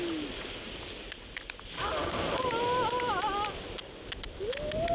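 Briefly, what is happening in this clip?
Wind buffeting the microphone with crackling and rumbling, over surf washing onto the beach. Through it come about three drawn-out vocal cries that rise and fall in pitch, the longest one late on, from people wading barefoot in the cold sea.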